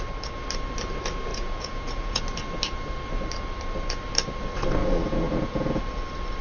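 Fast, regular ticking, about three ticks a second, over a faint steady whine.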